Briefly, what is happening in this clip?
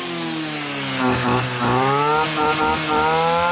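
Tanaka CB2700S brush cutter's 27cc two-stroke engine revved hard and let off again and again.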